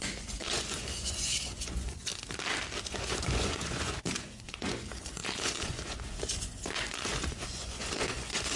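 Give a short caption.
Blocks of gym chalk crushed and crumbled between the fingers over a bed of loose chalk powder: irregular sharp crunches and snaps over a soft, dry crumbling.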